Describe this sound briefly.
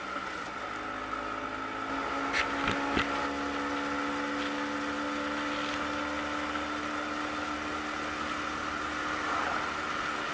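Vespa PX 150's single-cylinder two-stroke engine running under way at steady revs, over an even rush of wind and road noise.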